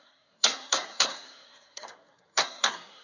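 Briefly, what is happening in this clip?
Body hammer striking the bottom edge of a steel car door against a handheld dolly, each blow a sharp metallic clang that rings out briefly.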